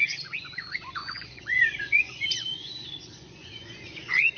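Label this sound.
shama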